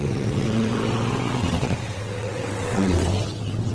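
Two semi-truck diesel engines under hard acceleration side by side, drawing near and passing close by. The engine note changes pitch about two seconds in and again about three seconds in.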